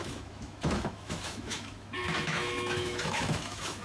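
Cardboard box being opened by hand: a couple of sharp knocks of cardboard, then plastic packing tape peeled off in a long rasping tear with a squeaky tone through the middle of it.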